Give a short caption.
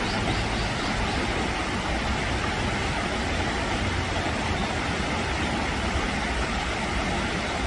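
Shallow mountain stream rushing over rocks and small cascades: a steady, even splashing rush. Faint high chirps come through a few times.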